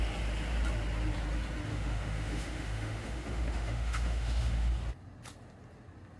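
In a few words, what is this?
vehicle engine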